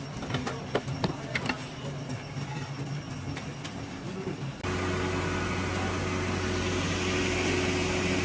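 Steel moulding flasks being handled, with a few sharp knocks and clinks of metal on metal. About five seconds in, the sound cuts abruptly to a steady machine hum with a constant low drone and a steady higher tone.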